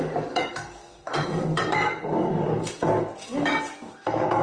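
Pots, lids and a glass baking dish being handled and set down on the hob and worktop: a series of sharp clanks and clinks.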